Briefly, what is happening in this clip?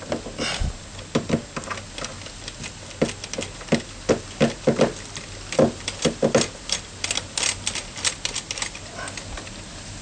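Light, irregular clicks and taps of a hand tool and small bolts as the stator mounting bolts are undone on a GY6 scooter engine.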